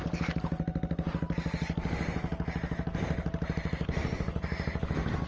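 Motorcycle engine idling close by, a steady, rapid pulsing beat that does not change.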